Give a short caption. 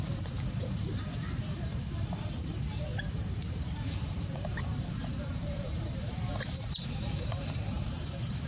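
A steady, high-pitched insect chorus, pulsing without a break.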